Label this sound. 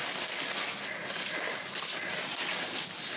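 paper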